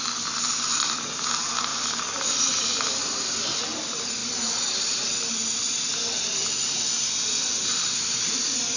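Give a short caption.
Dental saliva-ejector suction running in the patient's mouth.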